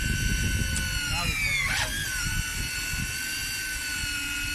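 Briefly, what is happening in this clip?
Daiwa electric fishing reel winding in line under a heavy load, its motor whining steadily and dipping in pitch now and then as the fish on the bottom pulls against it. Bursts of low rumbling noise come and go under the whine.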